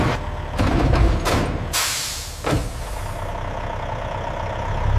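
Armoured truck: a few sharp metallic knocks, then a loud hiss of air brakes releasing about two seconds in, and the truck's engine idling with a low rumble that grows near the end.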